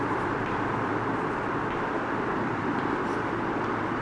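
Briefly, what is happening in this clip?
Steady background noise with a low hum, over which come faint, scattered taps of chalk on a blackboard as writing goes on.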